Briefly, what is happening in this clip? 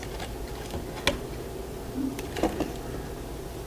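Cooking at a fire-burning stove: a steady low rumble with about half a dozen short, sharp clicks and knocks scattered through it.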